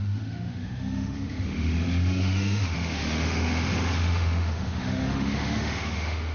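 A motor vehicle's engine running as it draws near and passes, with a rising whine as it speeds up. It is loudest in the middle and falls away near the end.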